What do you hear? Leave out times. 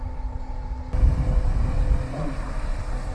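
Homemade RC carp bait boat under way.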